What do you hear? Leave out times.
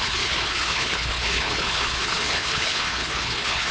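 Handheld electric massage gun running steadily against the quadriceps to loosen the muscle: an even hiss over a low hum, starting abruptly.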